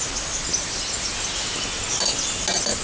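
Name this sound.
clicks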